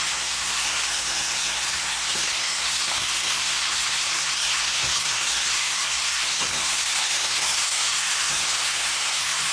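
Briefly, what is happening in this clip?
Food sizzling in a frying pan as pork and string beans are stir-fried with a wooden spatula, with a few knocks.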